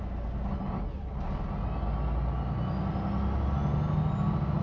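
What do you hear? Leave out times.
MAN NL313 city bus's diesel engine running steadily.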